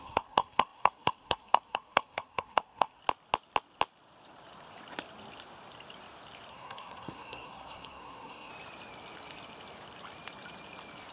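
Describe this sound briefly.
Steady trickling, running water of a garden pond.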